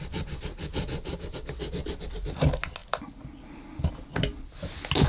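A sharp knife cutting through the stitched seam between a leather boot upper and its sole: a rapid run of short scratching strokes, about ten a second, for the first three seconds, then fainter scraping. A louder knock comes near the end.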